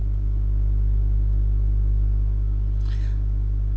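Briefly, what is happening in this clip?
Steady low electrical hum in the recording, with no speech.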